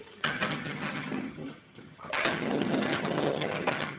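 Skateboard on a wooden mini ramp: a sharp slap of the board about half a second in, then a louder slap as it lands about two and a half seconds in, followed by the wheels rolling on the plywood.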